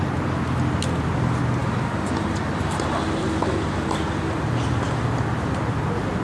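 Steady hum of road traffic with a low engine drone. A few faint, sharp clicks stand out, the clearest about four seconds in.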